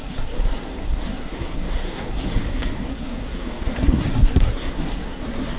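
Low rumbling handling and wind noise on a handheld camera's microphone as it is carried through a house, with a few faint taps, likely footsteps. There is a louder patch of rumble about three and a half seconds in.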